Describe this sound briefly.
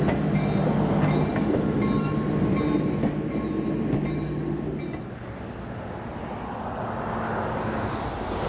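Ex-Southern Pacific EMD SW900 diesel switcher pulling a coach past, its engine rumbling steadily.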